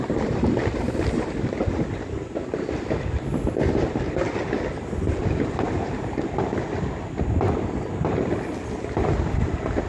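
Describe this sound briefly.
Many distant fireworks going off at once: a dense, unbroken patter of pops and bangs over a low rumble, with a few louder bangs scattered through.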